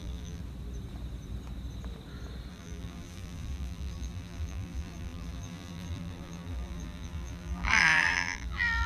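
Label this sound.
cat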